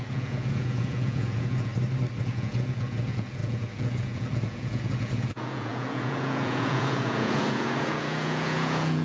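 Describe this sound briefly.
351 V8 of an XY Ford Falcon GT-HO tribute running as the car drives along the road, a steady deep engine note whose sound changes abruptly a few times between shots.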